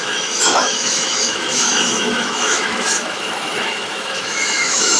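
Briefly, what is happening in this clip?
Automatic bottle filling machine running: a steady mechanical hum from the conveyor and drive.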